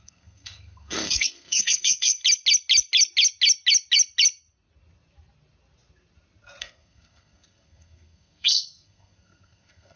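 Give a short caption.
Female lovebird calling in long runs of rapid, evenly repeated high chirps.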